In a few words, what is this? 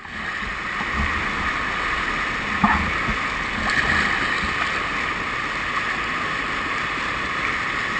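river rapids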